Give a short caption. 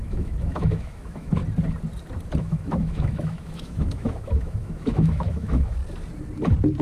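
Wind rumbling on the microphone and water slapping against a small boat's hull on a choppy sea, with scattered small knocks and clicks throughout.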